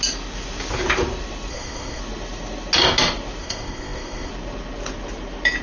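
Chopsticks clicking against a metal pot as dried anchovies are dry-toasted and stirred in it: a quick run of clicks near the end. A louder clatter of utensils about two and a half seconds in, with a few light clinks before it.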